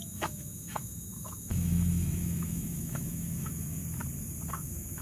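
Crickets and other insects chirring steadily, with light crunching footsteps on dry leaf litter as a person walks away. A low rumble comes in about one and a half seconds in.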